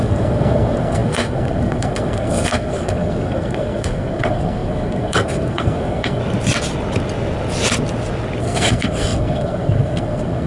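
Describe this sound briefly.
Knife slicing chayote into strips on a plastic cutting board.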